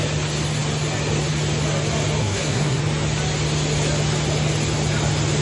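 Steady machinery hum: a constant low drone with an even hiss over it, unchanging throughout.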